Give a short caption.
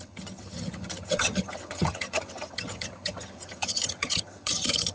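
Steel parts of a homemade tube bender clinking and knocking on a steel welding table as a thin steel rod is clamped and bent around the bender's round die.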